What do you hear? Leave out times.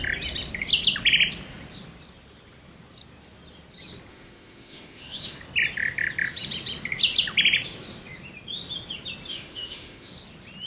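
Wild songbirds singing: varied phrases of chirps and fast trills, with short pauses between phrases.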